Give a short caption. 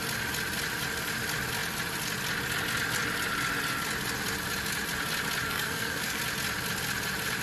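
Mitsubishi Minicab engine idling, faint and steady, heard from the driver's seat; the engine is low on power from a failing fuel pump.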